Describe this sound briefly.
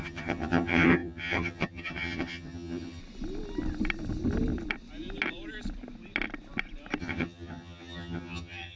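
Indistinct voices mixed with repeated clattering knocks and rattles.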